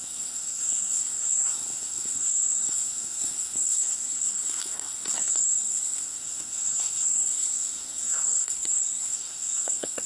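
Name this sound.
insects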